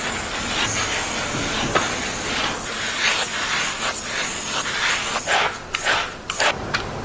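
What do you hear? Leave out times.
A pit bull-type dog licking and lapping up wet food, a run of quick wet smacking and slurping clicks.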